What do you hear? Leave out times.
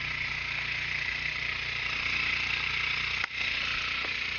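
An engine running steadily under a constant hiss of wind and water.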